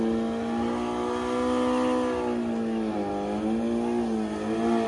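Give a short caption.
Motorcycle engine held at high revs on one steady pitch during a drag-racing burnout.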